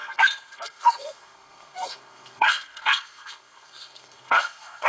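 Samoyed barking: six sharp barks in three quick pairs, aimed up at a cat it has chased into a tree.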